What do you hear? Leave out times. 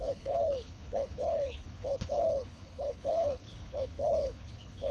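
Spotted dove cooing in a long run of short, falling coos.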